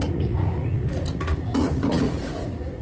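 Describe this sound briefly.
Steel ladle scraping and clinking against a steel wok as a coarse ground nut-and-spice mix is stirred in ghee, with irregular sharp clinks among the scraping.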